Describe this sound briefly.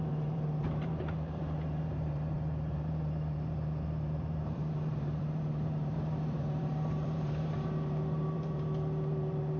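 Kubota mini excavator's diesel engine running steadily at working speed while the arm and bucket dig and dump mud. Under its constant low drone, fainter higher tones rise and fade as the machine moves.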